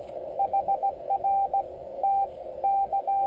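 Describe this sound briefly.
Slow Morse code (CW) from a Yaesu FT-817ND HF transceiver's speaker: a single tone keyed on and off in dots and dashes, over a steady hiss of band noise squeezed into the narrow CW filter.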